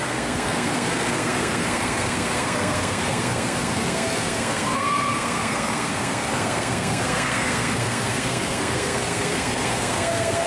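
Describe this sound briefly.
Steady rushing noise, with faint distant voices now and then.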